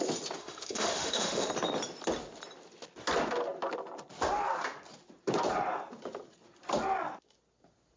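A man smashing and kicking things in a basement: a run of about seven loud crashes, thuds and breaking noises roughly a second apart, going quiet near the end.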